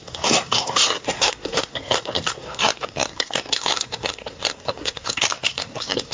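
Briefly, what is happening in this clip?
Close-miked crunching and chewing as small shell-on seafood in chili oil is bitten and eaten, with many sharp, crackly crunches throughout.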